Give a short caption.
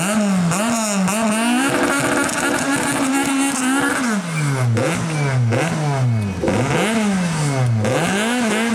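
Peugeot 205 rally car's engine revving hard again and again, the revs rising and falling quickly, as it is pushed out of the ditch and drives back onto the road.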